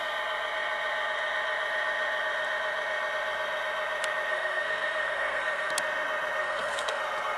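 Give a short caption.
Tsunami sound decoder playing a steady EMD 710 diesel prime mover sound through the small speaker of a Kato SD90MAC model locomotive as it runs along the track.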